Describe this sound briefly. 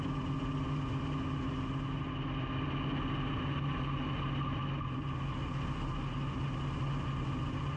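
Big-block V8 of a dirt modified race car, heard from inside the cockpit, running loud and steady at slow pace-lap speed.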